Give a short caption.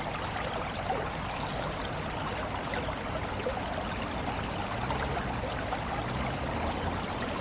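Running water: the steady, even rush of a stream flowing, with no other sound standing out.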